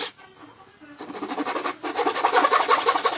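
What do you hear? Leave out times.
A band saw cutting a pine board.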